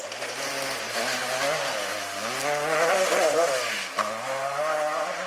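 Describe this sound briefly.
Off-road rally car's engine revving hard as it drives past on a dirt stage, its pitch rising and falling several times with throttle lifts and gear changes.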